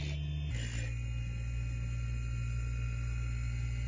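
Bench grinder motor running steadily while a twist drill bit's tip is touched to the grinding wheel, giving two short high grinding rasps in the first second. After that only the grinder's steady running is heard.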